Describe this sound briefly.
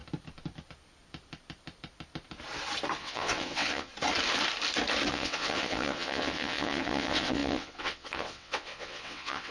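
Cardboard box and packaging rustling and scraping in irregular bursts as a Black & Decker BDCCS20 cordless circular saw and a battery are taken out and set down.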